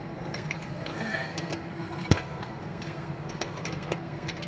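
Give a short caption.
Small metal clicks, taps and scrapes from a hand tool tightening a nut on a bolt of a wire terminal. A steady low hum runs underneath.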